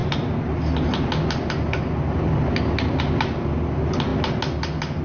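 Sharp metal taps in a quick, irregular run as a ball bearing is tapped down onto a cargo oil pump shaft. Under them runs a steady low machinery hum.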